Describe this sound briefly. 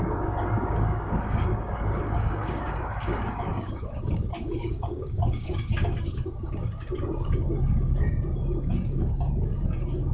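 Heavy truck's diesel engine running, heard from inside the cab as a deep steady rumble, with frequent rattles and knocks from the cab.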